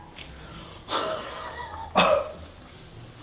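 Short wordless vocal sounds from a small group of men: a brief falling 'oh' at the start, then two sharp cough-like bursts about a second apart.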